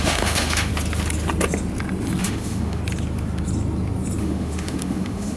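A burst of plastic-sheet rustling and wire cage rattling right at the start as a wire live-trap holding a cat is handled, then scattered light clicks and rustles over a steady low hum.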